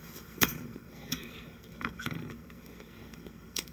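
A person chewing a mouthful of romaine lettuce salad, with a few short crisp clicks and crunches, the sharpest about half a second in.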